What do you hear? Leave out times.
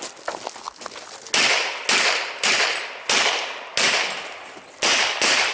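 A competitor's gun fired in an IPSC practical shooting stage: sharp shots in quick pairs and singles, about fifteen in all, with short pauses between strings, each shot echoing across the range.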